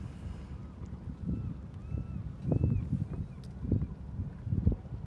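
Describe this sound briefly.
A sailboat's auxiliary engine running steadily as the boat motors along, a low drone.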